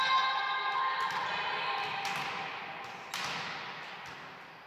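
Young girls' voices holding a long cheer that fades away, then two sharp thuds of a volleyball bounced on the hall floor a second apart, typical of a server bouncing the ball before serving.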